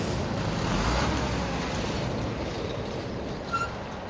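Road traffic: a heavy vehicle's engine rumble and tyre noise that swells about a second in and then slowly fades.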